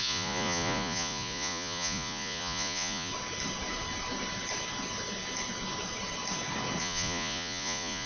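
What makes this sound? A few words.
computer mouse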